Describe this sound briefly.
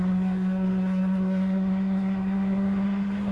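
Skoda Fabia R5 rally car's turbocharged four-cylinder engine heard from inside the cabin, running hard at a mostly steady pitch.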